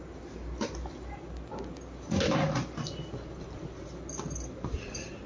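Plastic storage buckets and lids being handled: a few light knocks and clatters, the loudest a short clatter about two seconds in, as a plastic lid is fitted onto a bucket.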